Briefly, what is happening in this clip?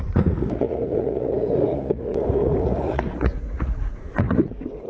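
Longboard on soft 65 mm Seismic Encore urethane wheels rolling over asphalt in long stretches. Sharp knocks of the board striking the pavement come between the runs of rolling.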